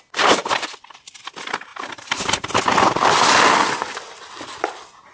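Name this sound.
paper envelope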